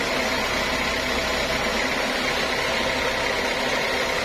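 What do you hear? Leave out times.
Large log band sawmill running, a continuous machine drone at a steady pitch and level with a faint whine above it.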